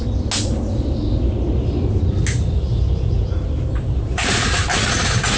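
Stihl FS90R string trimmer being pull-started: two sharp clicks a couple of seconds apart, then near the end a loud pull on the recoil starter lasting about a second and a half, all over a low steady rumble.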